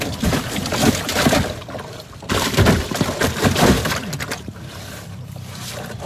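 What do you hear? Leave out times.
Water splashing and sloshing, with irregular knocks against the boat, as a net holding a large fish is hauled over the side.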